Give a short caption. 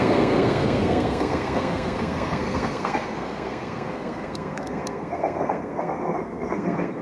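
Renfe regional electric multiple unit running past on the line.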